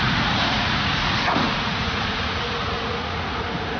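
A hand rummaging through crumbly worm-bin compost bedding on a plastic tray makes a steady rustling, crumbling hiss that eases off slightly, with a brief scrape about one and a half seconds in.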